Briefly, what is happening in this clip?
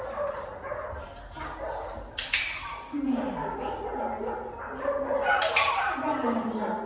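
A dog barking in a large, hard-walled room.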